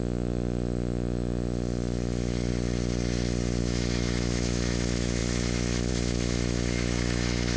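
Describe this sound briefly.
A loud, steady buzzing hum with many overtones.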